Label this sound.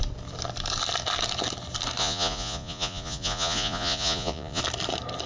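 plastic wrapper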